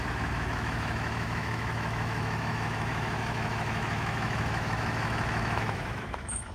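Cummins ISB inline-six diesel of a 2012 Freightliner M2 dump truck idling steadily. The sound drops away about six seconds in, with a brief click just after.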